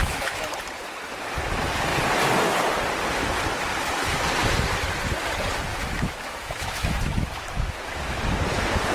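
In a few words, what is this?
sea waves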